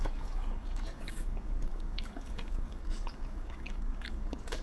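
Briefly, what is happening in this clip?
Close-up chewing and eating sounds of tteokbokki rice cakes and ramen noodles, with many small mouth clicks and a few louder bursts along the way.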